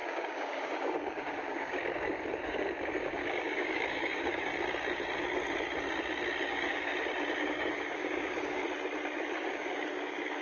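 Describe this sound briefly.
Massey Ferguson tractor's diesel engine running steadily as the tracked tractor works a flooded paddy with a rotary tiller.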